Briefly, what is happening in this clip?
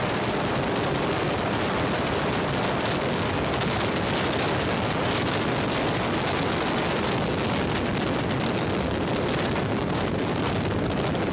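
Loud wind rush and buffeting on the microphone of a phone riding on an RC airplane in flight.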